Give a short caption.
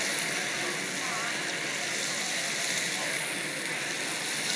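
Pieces of mini osso buco and diced mirepoix frying in a hot sauté pan: a steady sizzle with small crackles as the meat is set in to brown.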